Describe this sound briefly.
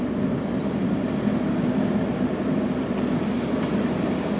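Seven ÖBB class 1144 electric locomotives coupled together running light and passing close, with a steady mechanical hum carrying a few held low tones.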